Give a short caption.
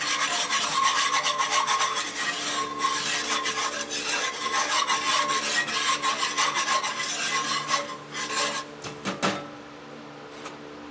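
Metal wire whisk scraping fast against the bottom of a cast iron skillet while stirring thickened au jus, a continuous rasping scrape.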